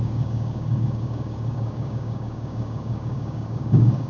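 Vehicle engine idling at a standstill, a steady low hum heard from inside the cab, with a short knock at the very end.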